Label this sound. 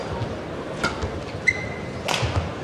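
badminton rally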